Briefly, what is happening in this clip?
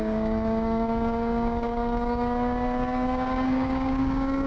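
Sportbike engine running steadily at road speed over a steady low rush.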